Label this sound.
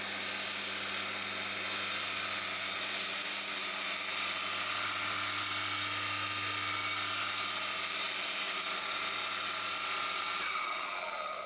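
water pump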